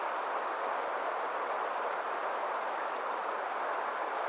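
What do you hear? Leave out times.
Waterfall rushing, a steady even roar of falling water, with a few faint high chirps now and then above it.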